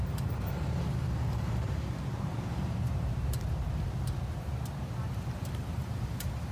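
Steady low rumble of motor traffic and running car engines, with a few faint clicks.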